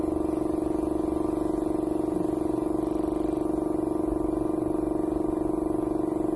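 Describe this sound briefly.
Air compressor running with a steady hum and a slight regular pulse, feeding the air hose of a spray-painting setup.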